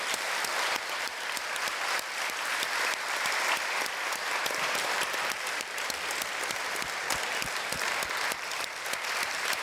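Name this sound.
applause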